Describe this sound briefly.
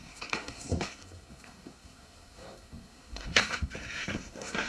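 Irregular rustling, scratching and light knocks in a few clusters.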